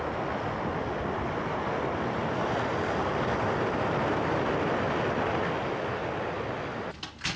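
Ocean surf washing onto a sandy beach: a steady rush of breaking waves that swells slowly toward the middle and eases off again. It cuts off shortly before the end, leaving a couple of brief clicks.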